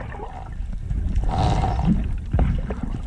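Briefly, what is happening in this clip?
Water rushing and gurgling over an underwater action camera's housing as the diver swims, with a strong low rumble and scattered clicks.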